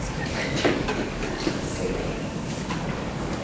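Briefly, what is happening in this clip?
Steady rumbling room noise on a poor-quality recording, with soft rustles and clicks of paper being handled and a sheet turned over on a table.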